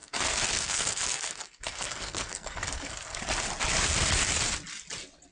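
Clear plastic bag crinkling and rustling as a mask is worked out of it by hand. It comes in bursts with brief gaps about a third of a second and nearly two seconds in, and dies down near the end.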